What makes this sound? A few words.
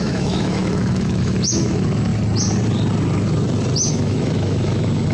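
bird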